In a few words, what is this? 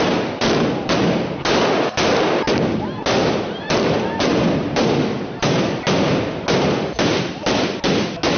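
cannon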